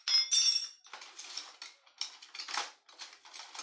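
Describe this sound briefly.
Metal wrenches and hand tools clattering and clinking as a hand rummages through a plastic bucket of them, hunting for the right wrench. The loudest clank.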